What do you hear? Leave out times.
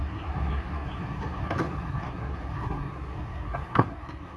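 Plastic radiator fan assembly of a 2002–06 Honda CR-V being worked up and out of the engine bay, its shroud scraping and clattering against the radiator and core support.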